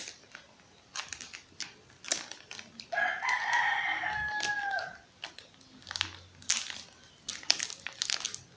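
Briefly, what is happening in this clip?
Shih tzu crunching crackers in sharp, irregular crunches.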